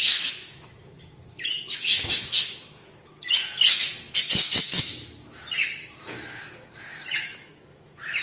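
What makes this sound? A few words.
budgerigar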